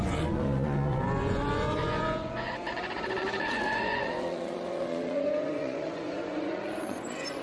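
A race car engine accelerating hard, its note climbing, dipping once about halfway through at a gear change, then climbing again. It fades as the car pulls away and is cut off sharply near the end.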